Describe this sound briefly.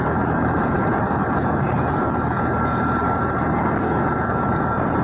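Motorcycle riding at a steady speed: the engine running with road and wind noise, a steady, muffled drone with a faint steady whine over it.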